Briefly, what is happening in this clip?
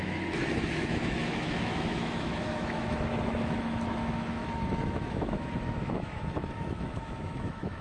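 John Deere 6215R tractor's six-cylinder diesel engine running steadily under load while pulling a six-furrow reversible plough, with wind buffeting the microphone.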